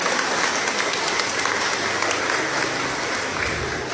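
Audience applauding: a dense patter of many hands clapping that eases off slightly near the end.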